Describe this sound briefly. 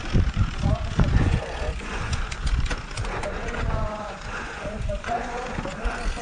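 Mountain bike riding down a dirt trail: tyres rolling over dirt and the bike rattling over bumps.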